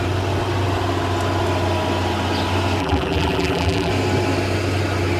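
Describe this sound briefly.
Street ambience.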